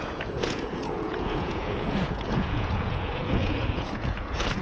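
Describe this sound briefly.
Wind rushing over a GoPro's microphone while a mountain bike rolls down a dirt jump line, its tyres running on packed dirt. Scattered sharp clicks and rattles from the bike.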